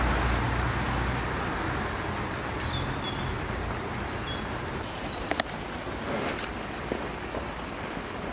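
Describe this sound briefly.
Steady rain falling.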